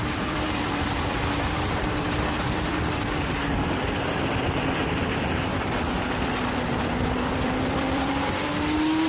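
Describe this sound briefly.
Yamaha YZF-R6 inline-four engine running at high, fairly steady revs at speed, its pitch drifting slowly up and down through the curves.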